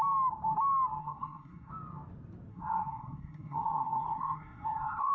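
Several zebra doves (perkutut) cooing at once, their short rising-and-falling coo phrases overlapping and answering one another, with a quieter stretch in the middle. A steady low hum runs underneath.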